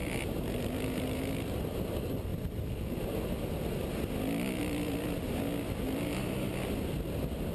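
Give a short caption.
1999 Yamaha WR400F single-cylinder four-stroke dirt bike engine running under load while riding through sand, mixed with heavy wind noise.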